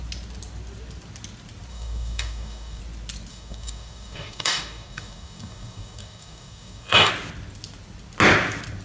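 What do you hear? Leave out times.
Log fire crackling in a fireplace: sharp, scattered pops and snaps from the burning wood.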